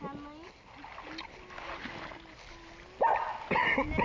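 Water splashing and lapping around an inflatable kayak as it sits and is paddled in shallow water, with faint voices in the background. Near the end come two short, loud calls.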